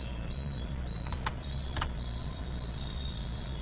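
Hyundai Verna engine idling, a steady low hum heard from inside the cabin with the car standing still, with a thin high-pitched whine over it. Two sharp clicks come about a second and a half and two seconds in.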